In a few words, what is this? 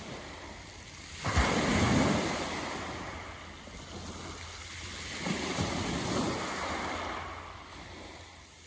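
sea waves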